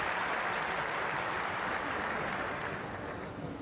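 Arena audience applauding a cleanly landed acrobatic series on the balance beam, loudest at the start and slowly fading.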